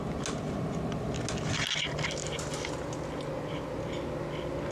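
Steady low hum from the magnetic ballast of a failing Philips TLD 18W fluorescent tube fitting. Scattered clicks and two short rustles about one and a half seconds in and near the end come from the camera being handled and moved.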